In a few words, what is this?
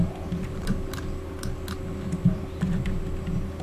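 computer mouse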